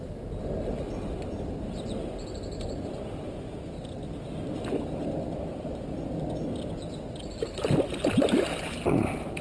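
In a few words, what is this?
fish splashing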